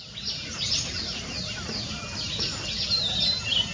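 Small birds calling in the background with many short, falling chirps, several a second, over a steady low rumble.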